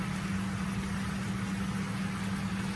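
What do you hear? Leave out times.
A steady low hum with an even hiss above it, with no separate knocks or clicks.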